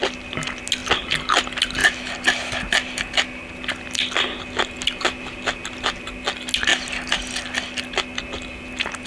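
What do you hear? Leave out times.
Close-up crunchy chewing and biting of spicy shredded mango salad with rice: many sharp, irregular crunches over a faint steady hum.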